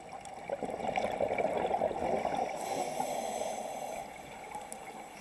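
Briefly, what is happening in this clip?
Scuba diver's regulator exhaling.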